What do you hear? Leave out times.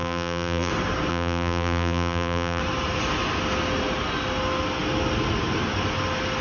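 Steady heavy-machinery noise in a large workshop hall, as a drilling rig is craned onto a truck.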